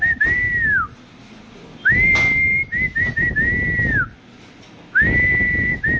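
A person whistling a short tune in three phrases. Each phrase mixes held and short notes around one pitch and ends in a long note that drops away.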